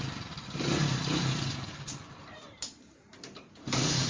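Hero Honda CD Deluxe's single-cylinder four-stroke engine running with a rhythmic rise and fall. It cuts out with a click about two seconds in, a second click follows, and it is running again just before the end. It now runs after a faulty CDI was replaced to cure a no-spark fault.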